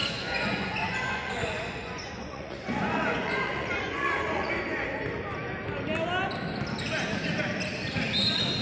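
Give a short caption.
Basketball being dribbled and bounced on a hardwood gym floor during a game, repeated thuds echoing in the large hall, mixed with indistinct shouts and chatter from players and spectators.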